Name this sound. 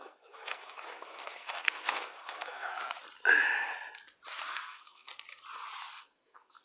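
footsteps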